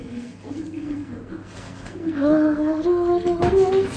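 A girl humming a few long, held notes without words. The humming is faint at first, louder in the second half, and steps slightly upward in pitch. A short click comes near the end.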